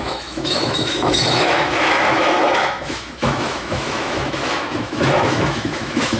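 Scraping and rubbing on a hard wood-look floor, coming and going in bursts, with a brief quieter spell about three seconds in.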